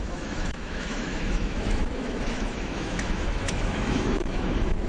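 Boeing 737 jet engines at takeoff thrust during the takeoff roll: a steady, loud low rumble.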